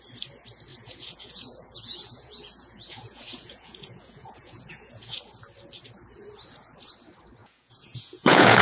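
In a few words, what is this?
food chopper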